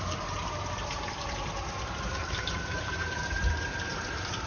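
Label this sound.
siren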